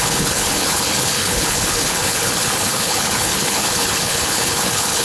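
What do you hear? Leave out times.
Kitchen faucet running steadily into a stainless steel sink.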